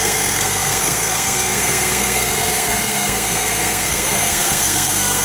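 Stand mixer motor running steadily at low speed, its dough hook kneading brioche dough as pieces of butter are worked in.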